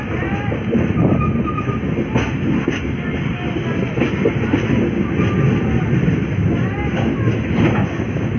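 Express train coach running along the track as it gathers speed, heard from the open doorway: a steady rumble of wheels on rails with a few sharp clicks from rail joints. Faint voices come through underneath.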